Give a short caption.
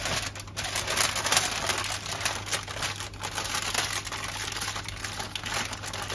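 Aluminium foil crinkling and crackling as gloved hands fold and press it around a seasoned fish to close a foil parcel. The crackle is nearly continuous, with a few brief pauses.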